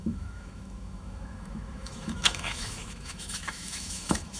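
Paperback picture book's page being turned by hand: a soft paper rustle with a few short taps.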